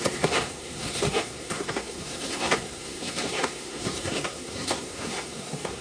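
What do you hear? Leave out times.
Knife chopping a red bell pepper on a wooden cutting board.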